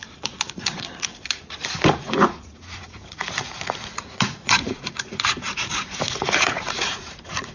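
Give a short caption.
Stiff plastic blister packaging being cut with a knife and prised open: irregular crackling and crinkling of the plastic, with sharp snaps as it gives.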